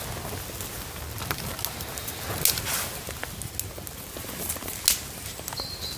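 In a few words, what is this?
fire steel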